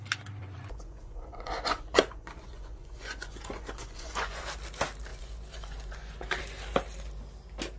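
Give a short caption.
Unboxing: a cardboard product box and its plastic wrapping being handled and opened.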